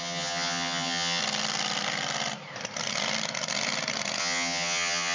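Modified pull truck's engine revving hard under load, its pitch rising and falling, with a short dip in level about two and a half seconds in.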